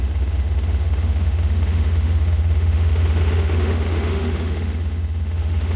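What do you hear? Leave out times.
Snare drum played with sticks in a sustained fast roll that swells louder and softer several times, over a deep steady low rumble.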